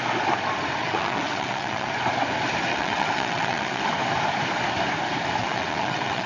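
Shallow forest stream rushing steadily over rocks.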